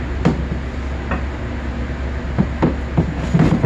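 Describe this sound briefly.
Snowmobile drive belt being worked by hand onto the clutch sheaves: a string of irregular knocks and clunks.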